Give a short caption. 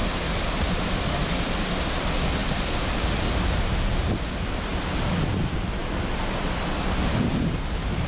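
Steady, loud rush of water from Upper Mesa Falls, a large waterfall on the Henrys Fork, pouring over its ledge, an even unbroken noise heavy in the low end.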